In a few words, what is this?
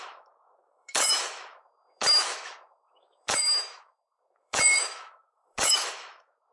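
pistol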